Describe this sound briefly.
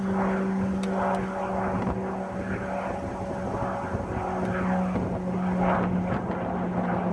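High-wing twin-engine turboprop airplane flying low past and climbing away.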